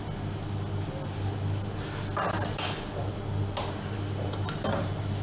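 Kitchenware being handled on a countertop: four short clinks and knocks, the loudest about two and a half seconds in, over a steady low hum.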